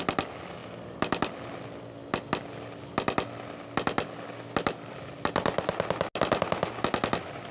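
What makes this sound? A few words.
gunfire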